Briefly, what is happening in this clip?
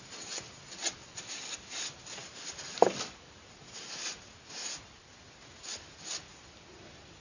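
Paper towel rustling and crinkling as a small metal engine part is wiped clean.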